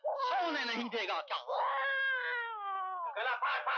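A newborn baby crying: a run of high, wailing cries, with one longer falling cry in the middle.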